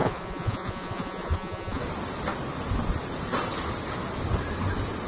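Steady high-pitched drone of cicadas, with a low wind rumble on the microphone underneath.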